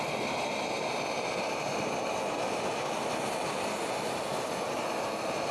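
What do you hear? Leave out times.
Homemade copper coil jet alcohol stove burning steadily under a pan of water with a busy roar, a bit like a petrol or gas stove. Its maker suspects the extra noise is partly vapour escaping where the copper pipe passes through the lid.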